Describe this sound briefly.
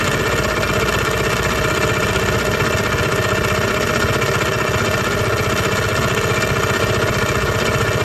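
Model stationary steam engine running steadily, its boiler fired by a hydrogen gas burner.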